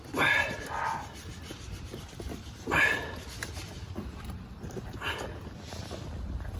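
Skeleton gun being squeezed three times, about two and a half seconds apart, pumping two-part chemical anchor resin from its cartridge into a drilled hole.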